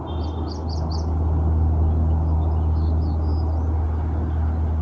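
Birds chirping faintly, four quick high chirps about a second in and a few softer ones later, over a steady low hum.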